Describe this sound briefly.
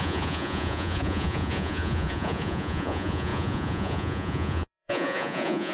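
Chainsaw cutting high up in a pine over a steady low engine hum.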